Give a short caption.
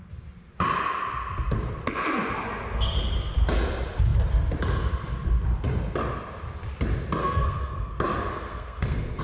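Pickleball rally.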